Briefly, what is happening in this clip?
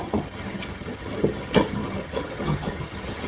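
A few separate knocks and clicks of a one-handed bar clamp being handled and squeezed against a plywood board.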